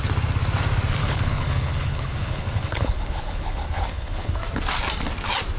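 Knife cutting dressed quail on a plastic cutting board, with sharp taps of the blade striking the board about halfway through and twice close together near the end. A low rumble runs under the first half and then fades.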